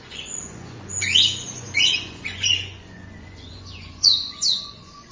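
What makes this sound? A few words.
myna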